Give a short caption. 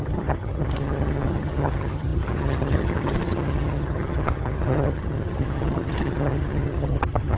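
Trek Farley EX 8 fat bike riding fast down a rough dirt downhill trail: a constant loud rumble of wind buffeting the camera microphone and tyres on the ground, with frequent knocks and clatters as the bike rattles over bumps.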